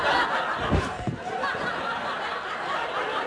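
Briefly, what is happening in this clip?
Audience laughing, many voices at once.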